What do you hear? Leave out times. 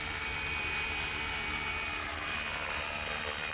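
FW450 450-size electric RC helicopter in flight.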